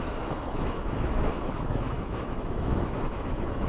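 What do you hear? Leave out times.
Steady rush of wind and road noise on the move by motorcycle.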